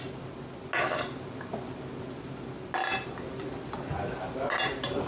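A chef's knife scraping chopped vegetables off a wooden cutting board into a nonstick skillet: a handful of short, quiet scrapes and clatters of pieces landing in the pan, the last one longer.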